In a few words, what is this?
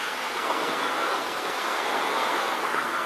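sea waves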